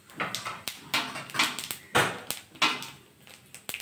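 Nigella seeds spluttering in hot mustard oil in a kadai: a run of irregular crackling pops and short sizzling bursts, the sound of the seeds tempering in the oil.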